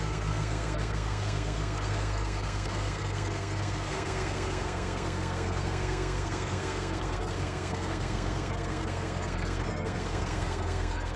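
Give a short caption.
Ursus tractor's diesel engine running steadily, heard from inside the cab while it pulls a loaded lime-spreading trailer.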